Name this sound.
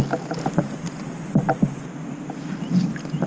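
kayak gear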